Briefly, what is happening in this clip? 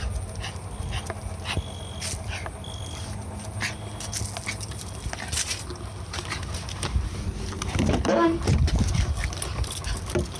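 Small white dog making excited sounds while heading for a car ride, mostly faint.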